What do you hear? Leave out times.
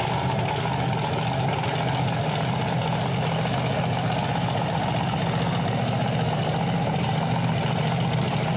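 Engine of a lifted square-body Chevy mud truck on tractor tires running at a loud, steady idle.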